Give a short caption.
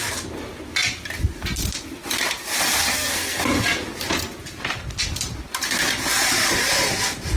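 Horizontal window blinds being worked by hand.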